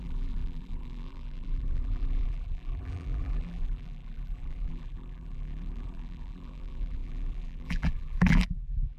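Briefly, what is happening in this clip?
Dirt bike engine running and revving on a rough forest trail, heard from a camera mounted on the rider.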